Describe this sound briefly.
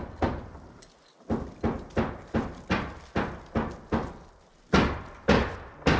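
A hammer driving nails into roof framing.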